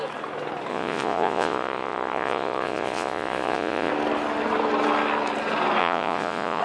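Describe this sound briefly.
People talking in the background over a steady low motor drone.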